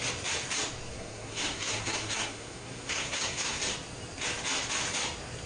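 A lemon rubbed on a flat hand grater to zest it: quick rasping strokes of the rind against the metal teeth, in runs of four or five strokes with short pauses between.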